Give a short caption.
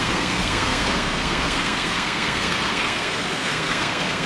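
Steady, even rain-like hiss with no distinct knocks or tones.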